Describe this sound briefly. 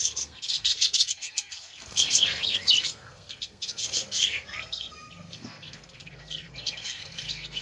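Caged budgerigars chattering, a steady run of quick high chirps and warbles.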